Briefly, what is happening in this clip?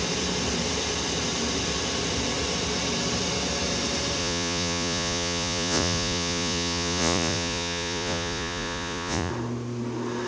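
Rivett 918 turret lathe running with its spindle turning.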